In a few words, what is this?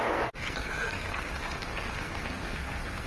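stream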